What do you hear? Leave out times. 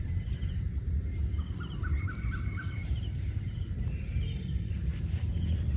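Insects and birds chirping in short scattered calls over a steady low rumble.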